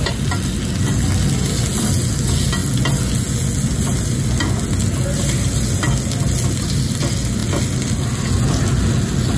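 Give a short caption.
Shrimp with garlic sizzling steadily on a tabletop barbecue grill's slotted metal grate, over a low steady hum. Now and then there are short clicks and scrapes of metal tongs against the grate.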